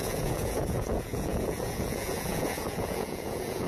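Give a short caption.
Rough lake waves rushing and breaking against a concrete seawall, with wind rumbling on the microphone in uneven gusts.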